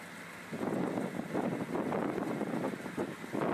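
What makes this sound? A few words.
wind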